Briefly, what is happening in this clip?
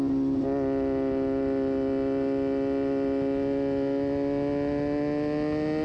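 Sport motorcycle engine running hard under way.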